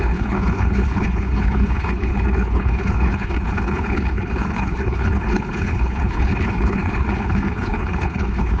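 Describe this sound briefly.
360 sprint car's methanol-burning V8 engine running hard at racing speed, heard onboard, loud and steady throughout.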